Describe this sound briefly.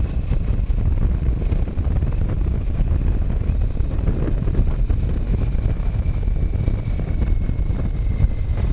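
Motorcycle riding along at steady speed: a constant low rumble of engine and wind rush on the microphone, with a faint high whine that drifts slowly up and down in pitch.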